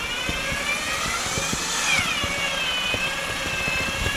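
Electric winch whining under load on a taut cable, its pitch wavering and rising briefly about two seconds in, over a run of short low knocks and crunches.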